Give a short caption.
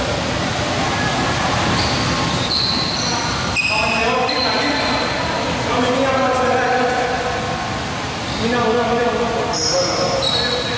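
Sneakers squeaking on a hardwood basketball court in a reverberant gym: many short high squeaks, mostly in the first two-thirds, with a few sharp thuds.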